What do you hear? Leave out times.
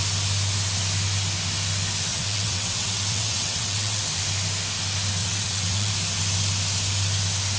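Air spray gun hissing steadily as clearcoat is sprayed, over the steady low hum of the paint booth's fans.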